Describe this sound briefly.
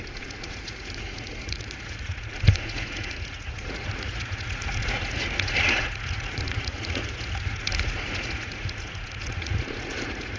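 Snowboard sliding and carving over packed snow: a continuous scraping hiss that swells and fades with each turn, over a low rumble of wind on the microphone.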